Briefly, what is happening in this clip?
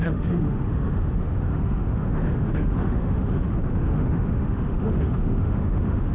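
Steady wind rush and road noise on a helmet-mounted microphone while riding a Can-Am Spyder F3 at highway speed, with the engine running underneath.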